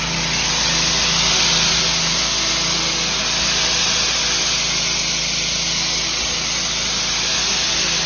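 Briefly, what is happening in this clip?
Pressure washer running steadily, a low motor hum under the even hiss of its wand spraying water inside a plastic IBC tote.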